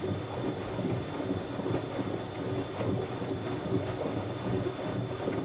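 Siemens Siwamat front-loading washing machine in its wash cycle: the drum turning with water sloshing and churning inside, over a steady low motor hum and a thin high whine.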